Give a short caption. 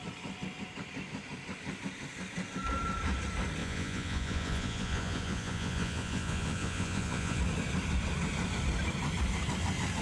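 Steam tank locomotive working a train of coaches, its exhaust beating a steady chuff that grows louder as it approaches.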